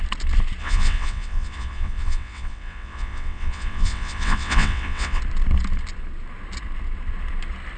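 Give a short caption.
Mountain bike riding fast over loose stony singletrack: wind buffeting the GoPro HD Hero's microphone and tyres rumbling on gravel, with frequent sharp knocks and rattles as the bike hits rocks.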